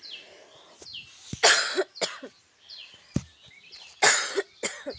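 A woman coughing in two bouts, about one and a half seconds in and again about four seconds in, each a hard cough followed by a shorter one: a cough from a cold that has left her hoarse. Faint, quick falling chirps repeat in small groups behind it.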